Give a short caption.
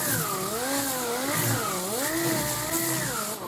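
Pneumatic 5-inch sander running against body filler on a steel panel, with a steady air hiss. Its pitch dips and rises over and over as it is pressed and worked back and forth across the panel.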